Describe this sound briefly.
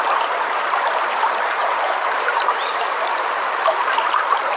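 Shallow rocky stream flowing over stones: a steady rush of water with small gurgles.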